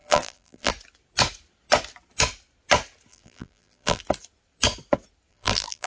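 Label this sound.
wood chopping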